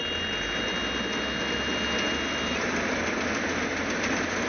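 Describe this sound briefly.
Yanmar YH850 rice combine harvester running steadily under load as it cuts and threshes: a loud, even mix of diesel engine and the churn of its header and threshing machinery.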